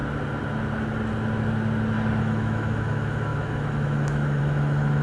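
Steady low drone of a ferry's engines heard inside its enclosed vehicle deck: a few held low tones that shift slightly in pitch over a hiss.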